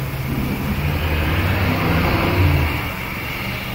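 A low rumble that swells to a peak a little over two and a half seconds in, then fades.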